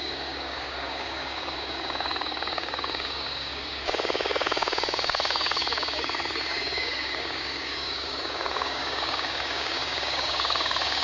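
Aerospatiale AS355F-2 Twin Squirrel helicopter hovering low, a steady turbine whine over the fast beat of its main rotor. It gets suddenly louder about three and a half seconds in.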